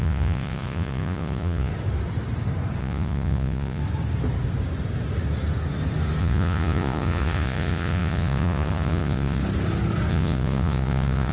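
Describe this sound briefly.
Street ambience: a steady low rumble of road traffic, with no single event standing out.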